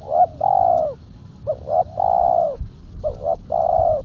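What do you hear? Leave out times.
Spotted dove cooing: a long run of repeated rounded coo notes, strung together in phrases with short pauses between them.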